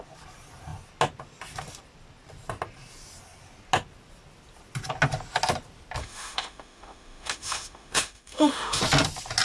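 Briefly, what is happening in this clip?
A bone folder drawn along the grooves of a plastic scoring board to score lines across grey card: a few sharp clicks and short scraping strokes.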